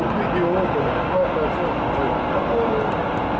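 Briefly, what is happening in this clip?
Toulouse metro VAL 206 rubber-tyred train running through a tunnel at steady speed: a continuous rolling noise with a steady motor whine.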